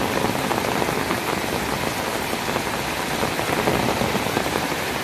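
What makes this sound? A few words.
rain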